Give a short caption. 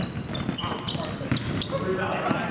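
Basketball game on a hardwood gym court: the ball bouncing and knocking throughout, with players' shouts and calls in the big hall.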